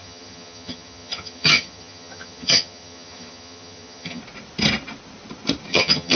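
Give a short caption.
Metal clicks and knocks as aluminium flat bars are set down onto the jig's metal rods and posts.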